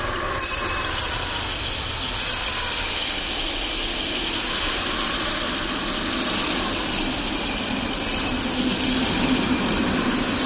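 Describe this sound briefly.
A soft hiss that slowly grows.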